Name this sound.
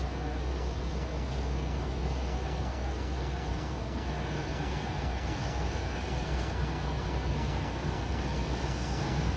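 car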